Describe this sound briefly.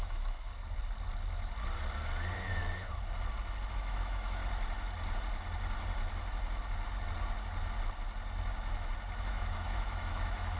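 Yamaha sport motorcycle's engine running as the bike is ridden, heard from a camera mounted on its fairing, with a heavy wind rumble on the microphone.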